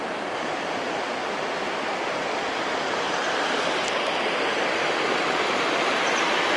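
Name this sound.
stream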